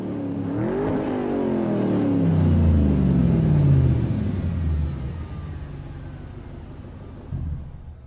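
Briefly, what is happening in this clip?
A car engine driving past.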